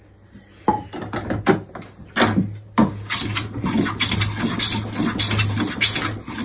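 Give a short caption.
A hand plane taking many short, quick strokes along a spruce stool leg clamped in a vise. There is a rasping shave on each pass and a clack as the plane's sole meets the wood.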